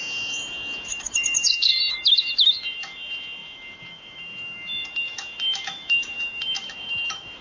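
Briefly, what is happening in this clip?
Chimes ringing with several steady, overlapping tones and scattered light strikes.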